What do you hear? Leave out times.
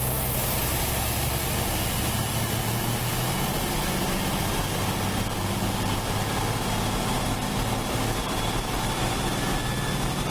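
Race truck's engine running hard under load, heard from inside the cab, with steady road and wind noise; the engine pitch shifts up and down as the truck goes through the corners and along the straight.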